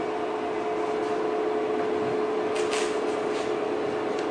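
DCC sound decoder in an OO gauge Hattons Class 66 model locomotive playing a steady diesel engine drone through its small speaker as the train approaches. A few light clicks come about three seconds in.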